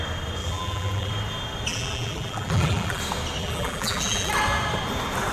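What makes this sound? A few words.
table tennis ball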